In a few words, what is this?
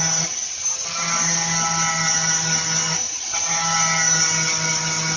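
gear motor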